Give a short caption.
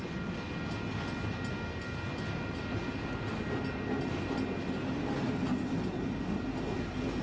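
Union Pacific double-stack container train rolling past: a steady rumble and clatter of freight car wheels on the rails, with a faint steady high-pitched ring.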